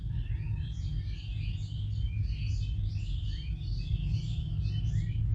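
Many small birds chirping in quick, overlapping short calls, over a steady low hum.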